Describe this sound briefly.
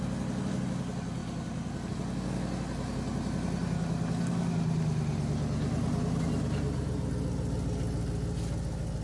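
Jeep Grand Cherokee's engine running at low revs as it crawls over a wet, stony track, its pitch rising and falling gently with the throttle and growing louder as it comes closer.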